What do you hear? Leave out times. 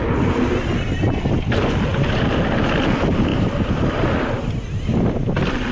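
Wind buffeting the camera microphone while riding a mountain bike at speed.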